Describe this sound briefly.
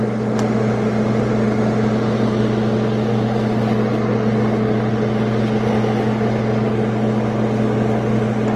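TIG welding with a Lincoln TIG 200 welder.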